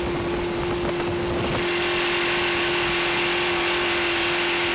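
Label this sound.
outboard motor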